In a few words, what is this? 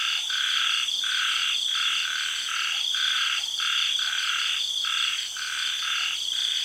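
frogs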